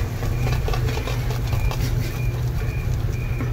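Badger-hair shaving brush working soap lather onto the neck and cheek: a faint, fast, wet patter of brush strokes against the skin.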